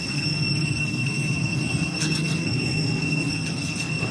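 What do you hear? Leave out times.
Steady high-pitched insect drone.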